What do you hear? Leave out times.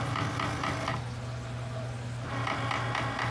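Cricut Maker cutting machine working through a fabric cut.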